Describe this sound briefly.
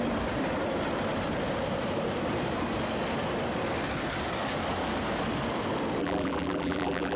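Freight train of enclosed autorack cars rolling past close by: steady wheel-on-rail noise with no letup.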